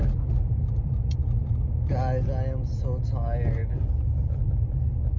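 Steady low rumble of a moving car heard from inside the cabin, starting abruptly, with a man's voice briefly about halfway through.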